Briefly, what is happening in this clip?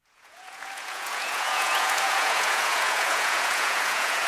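Large concert audience applauding and cheering, with a few whistles.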